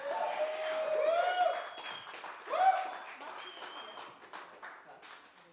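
A small audience clapping and cheering, with voices calling out over the applause. It peaks about two and a half seconds in and then dies away.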